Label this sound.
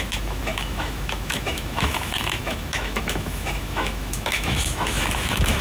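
clicks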